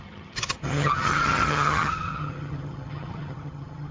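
A few sharp clicks from a rifle being handled, then an Aston Martin DBS's engine running as its tyres skid across sand, leaving a steady engine note.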